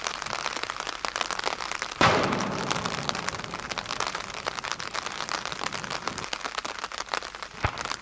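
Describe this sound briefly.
Aerial firework shells going off: a faint falling whistle.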